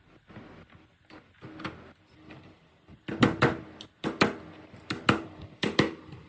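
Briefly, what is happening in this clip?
Hammer tapping on a wooden drift to drive an electric motor's wound stator down into its plastic housing.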